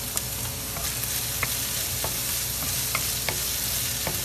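Diced onion, garlic and ginger sizzling in hot oil in a stainless steel wok, with a steady hiss. A wooden spatula stirs them, scraping and tapping against the pan in irregular clicks. This is the sauté of the aromatics.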